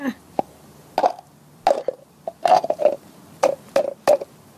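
A string of short, sharp wet plops, about one every half second: lumps of red diaper-powder gel being shaken out of a cup and dropping onto gravel.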